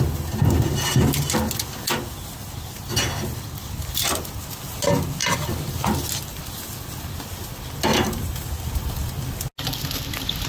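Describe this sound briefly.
Metal tongs clicking and knocking against a charcoal grill grate as charred peppers are turned.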